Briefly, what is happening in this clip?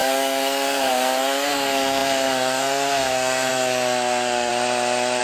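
Echo CS490 50.2 cc two-stroke chainsaw with an 18-inch bar cutting through a dry poplar log at full throttle, the engine note holding steady under load with slight dips.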